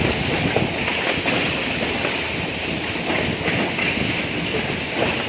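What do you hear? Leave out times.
Steady rushing background noise with faint, scattered rustles and taps.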